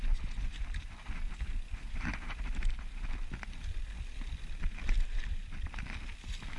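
Mountain bike riding fast along a dirt singletrack: wind buffeting the camera microphone in a steady low rumble, with scattered clacks and rattles from the bike over the rough trail.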